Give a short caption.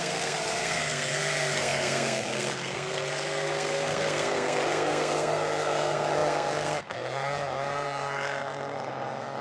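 Supercharged race-boat engines running hard as two displacement-class powerboats race past, the engine note rising and falling as they accelerate and turn around the buoys.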